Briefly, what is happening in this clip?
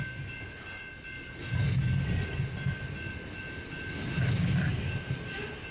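A freight train rolling past.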